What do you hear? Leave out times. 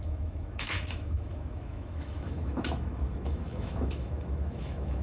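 Plastic clothes hangers clicking and clattering and laundry rustling as dry washing is taken in and handled. The clicks come scattered and irregular.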